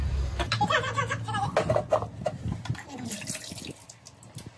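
Liquid poured from a clay pot into a metal wok, a short splashing pour about three seconds in, after a few light clicks and clinks.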